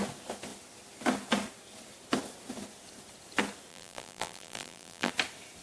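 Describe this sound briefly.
British longhair kittens scrabbling and tumbling on a carpeted cat tree: irregular soft knocks, thumps and claw scratches, a dozen or so spread unevenly.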